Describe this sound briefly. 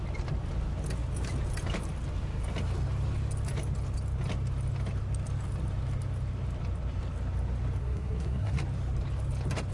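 Engine and tyres of a truck heard from inside the cab as it drives over a rough, muddy dirt track, a steady low rumble with frequent short clinks and rattles from the cab.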